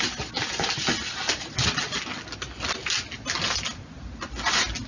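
Paper rustling and handling noise: a paper pattern chart being handled, a string of short irregular crinkles and scrapes.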